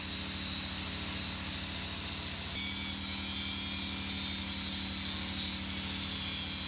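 Arc welding on a light truck's steel chassis frame: the welding arc crackles and hisses over the steady hum of a running engine. About two and a half seconds in, the sound thickens as the arc takes hold.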